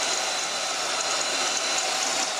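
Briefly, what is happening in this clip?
A power tool's motor runs steadily with a whirring noise.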